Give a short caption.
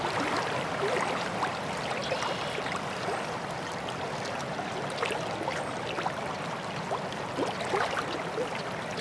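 Water running steadily over rock in a shallow stream cascade.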